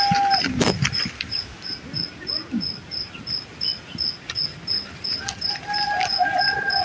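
A cricket chirping steadily, about four to five short chirps a second, with one sharp click about half a second in. Faint, drawn-out distant tones come and go in the background.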